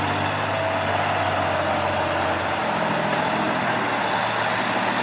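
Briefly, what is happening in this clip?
Six-wheel diesel dump truck engine running and idling steadily.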